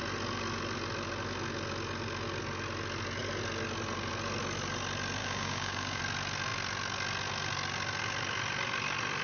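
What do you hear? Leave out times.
HMT 3511 tractor's diesel engine running steadily under load, driving a 7-foot Punni super seeder as it works the field.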